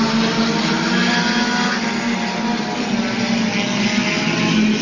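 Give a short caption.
A pack of compact-class race cars running laps on an oval, their engines revving up and down in pitch.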